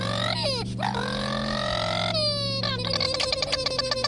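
A man imitating a sport motorcycle's engine with his voice: rising, revving growls that drop away, then a rapid stuttering run, over a low steady drone.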